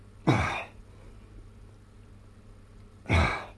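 A man's heavy, breathy exhalation with a falling groan, twice, about three seconds apart: strained breaths as he does push-ups.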